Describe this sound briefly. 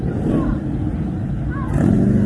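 Several cruiser motorcycles riding slowly past in a procession, their engines giving a steady low rumble.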